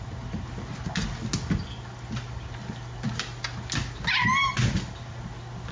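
A cat lets out one short meow about three and a half seconds in, over a few faint scattered clicks.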